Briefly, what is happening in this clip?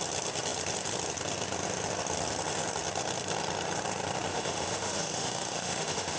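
Supercharged nitro-burning V8 of an AA/FC fuel funny car running loudly and steadily at idle.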